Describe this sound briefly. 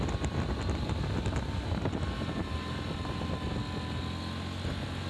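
Polaris Sportsman 570 ATV's single-cylinder four-stroke engine revving up and down as it drives around.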